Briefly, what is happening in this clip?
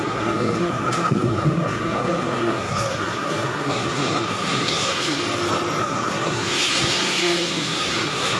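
Hydraulic iron-chip briquetting press running: a steady hum from its hydraulic power unit.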